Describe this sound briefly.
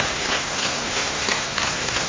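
Audience applauding.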